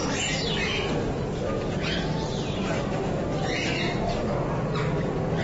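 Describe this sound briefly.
European goldfinch singing.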